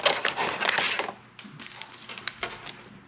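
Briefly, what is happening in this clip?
Handling noise: foil Pokémon booster packs crinkling and a plastic box insert clicking and rattling as the packs are pulled out and moved, in three crackly bursts with quieter gaps between.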